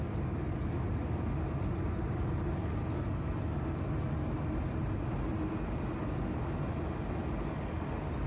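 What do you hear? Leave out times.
Heavy diesel road-construction machinery running steadily: a loud, deep engine drone under a dense, unbroken noise.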